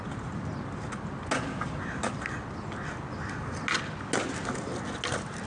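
Skateboard on concrete: a few sharp clacks of the board, then a tail pop about three and a half seconds in followed half a second later by the loudest crack as the board comes down.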